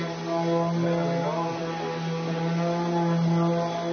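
Electric orbital finishing sander running steadily at full speed as it is worked over a dark-stained maple cabinet door, sanding the old finish down to bare wood.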